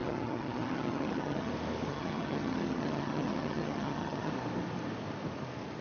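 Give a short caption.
Small fishing boat's tiller outboard motor running under way, with water rushing along the hull.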